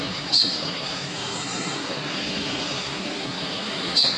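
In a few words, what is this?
river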